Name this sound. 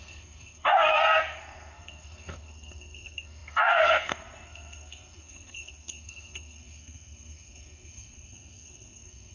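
beagle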